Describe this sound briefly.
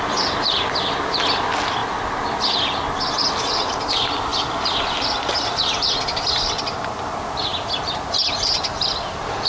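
Small birds chirping over and over in quick, high twitters, over a steady background hum.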